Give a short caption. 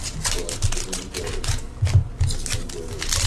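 Foil hockey card pack wrappers crinkling and tearing as packs are opened, mixed with quick irregular clicks of cards being handled and flicked through.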